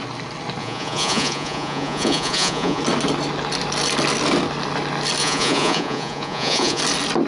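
Slotted metal spoon scraping and clinking against an aluminium pot while vermicelli is stirred and pushed down into the water, in irregular strokes with a few sharp clinks.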